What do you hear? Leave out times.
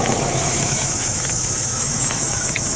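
Diesel locomotive of a departing passenger train running and fading into the distance, under a steady high buzz of insects.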